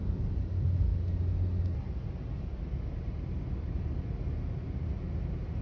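Car driving on a country road, heard from inside the cabin: a steady low engine and road rumble. The low hum eases a little about one and a half seconds in.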